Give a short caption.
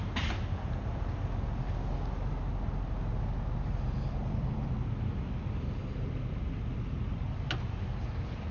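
Diesel engine of a 2013 Isuzu NQR box truck idling steadily.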